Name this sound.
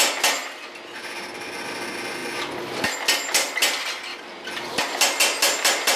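power hammer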